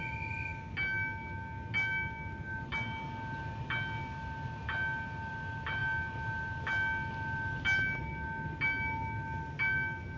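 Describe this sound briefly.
Level-crossing warning bell ringing in a steady, brisk series of strikes.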